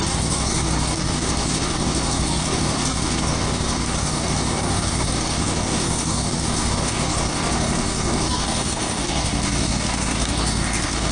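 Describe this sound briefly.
Toro Wheel Horse 267H ride-on mower engine running through its newly fitted exhaust system.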